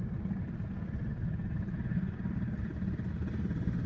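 UH-60 Black Hawk helicopter running on the ground as it taxis, a steady deep rotor and turbine noise with a faint steady whine above it.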